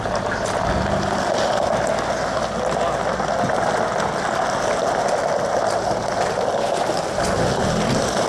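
Lexus RX 350 SUV engine running low as the SUV pulls slowly away over gravel, its hum strongest at the start and again about seven and a half seconds in, under a steady gritty crunching.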